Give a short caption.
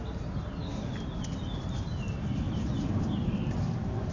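Low steady background noise.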